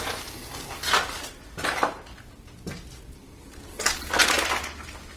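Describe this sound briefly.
Footsteps crunching irregularly over broken ceiling plaster and debris on the floor.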